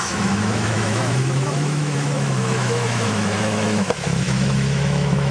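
Subaru Impreza rally car's turbocharged flat-four engine revving hard as the car ploughs through a deep water crossing, with the rush of splashing spray over it at first. About four seconds in a sharp knock breaks in, and the engine note then holds steady.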